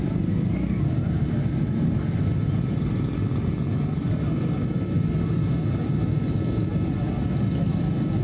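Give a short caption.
A steady, loud, low mechanical rumble that does not change, with faint steady tones above it.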